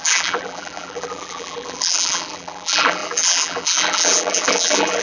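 Ring spanner working the nut on a threaded-rod bearing-race press loose: a series of sharp metallic clicks and clanks of steel on the nut and washer, several close together in the second half.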